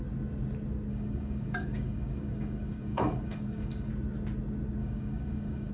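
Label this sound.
travel mug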